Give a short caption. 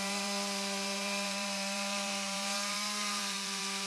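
Two-stroke chainsaw running at full throttle while its bar cuts through lake ice, the engine note steady and dipping slightly a few times as the cut loads it.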